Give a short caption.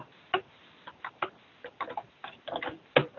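Computer keyboard typing.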